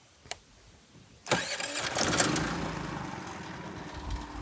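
Generac iQ3500 inverter generator starting up: a small click, then about a second and a half in the engine catches and runs, settling a little after its first surge.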